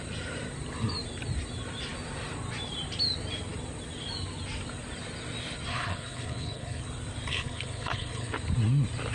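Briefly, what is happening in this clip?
A man eating fried bird meat with his fingers: faint chewing and lip smacks.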